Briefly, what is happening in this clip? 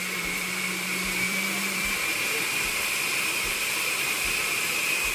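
Countertop blender with a glass jar running steadily as it purées a watery chili sauce, a high motor whine over the even churning noise, the whine creeping slightly higher in pitch.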